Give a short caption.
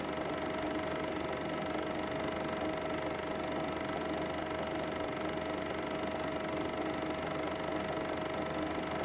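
Cine film projector running: a steady mechanical whirr with a constant high hum that does not change.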